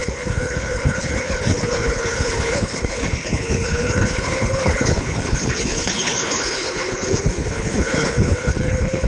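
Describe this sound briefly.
Electric go-kart's motor whining, its pitch rising and falling again and again as the kart speeds up and slows down, over a constant rattling rumble of the kart and its tyres on the track.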